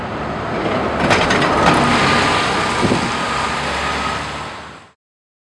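City street traffic with a bus driving past close by, a few sharp clicks about a second in and a faint whine under it. The sound cuts off suddenly about five seconds in.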